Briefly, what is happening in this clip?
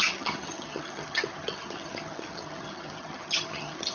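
Close-up eating sounds: spaghetti noodles slurped in a handful of short drawn-in pulls, with chewing and many sharp clicks of chopsticks and a fork against ceramic bowls.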